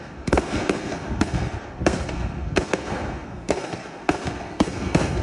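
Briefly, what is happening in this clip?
Fireworks display.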